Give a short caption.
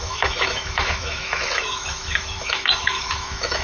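Small sharp clicks and taps from handling a printed circuit board and soldering iron at the bench.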